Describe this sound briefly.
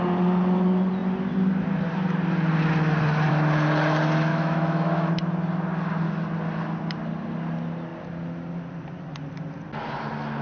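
Ferrari 458 Challenge race cars' 4.5-litre flat-plane V8 running at high revs on track, in several passes with the engine note rising and falling through gear changes.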